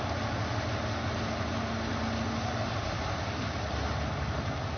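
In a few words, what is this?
motorboat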